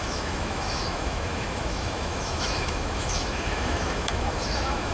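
Outdoor ambience with small birds chirping briefly now and then, and one sharp click about four seconds in.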